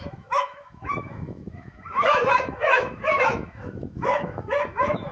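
A small dog yapping: high-pitched yaps in quick runs of about three a second, one run about two seconds in and another about four seconds in.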